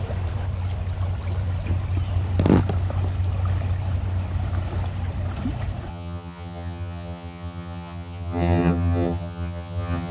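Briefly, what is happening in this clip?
Outdoor ambience.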